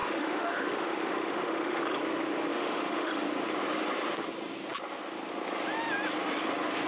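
Steady outdoor background hum with a few short, high chirping calls and two sharp clicks about midway.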